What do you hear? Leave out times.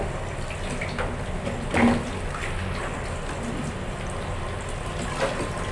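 A metal ladle scooping through a pan of hot, simmering chicken broth, the liquid sloshing and dripping as cooked chicken pieces are lifted out.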